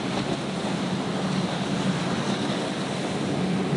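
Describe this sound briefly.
Powerboat engines droning as boats run through the inlet, over a steady wash of wind and surf.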